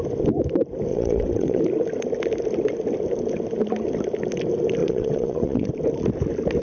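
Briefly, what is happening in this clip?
Underwater sound picked up by a waterproof compact camera's built-in microphone: a steady, muffled rush of water with scattered clicks and crackles.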